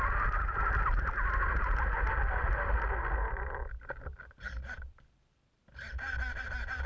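Radio-controlled buggy driving, its motor whining over tyre and gravel noise, easing off about four seconds in and dying away; the motor and tyres start up again for a second run about six seconds in.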